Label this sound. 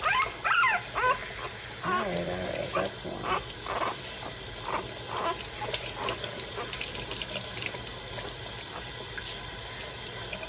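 faucet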